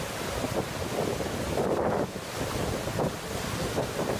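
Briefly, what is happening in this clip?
Ocean surf breaking and washing up the beach, with wind buffeting the microphone in low, uneven gusts.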